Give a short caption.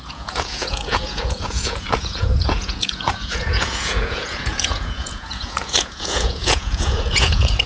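Close-miked chewing of a mouthful of green papaya salad with raw shrimp and raw Thai eggplant: many sharp, crisp crunches and bites.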